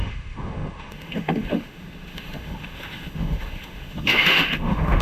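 Water lapping and splashing at a small boat, with wind rumbling on the microphone; a louder splash about four seconds in.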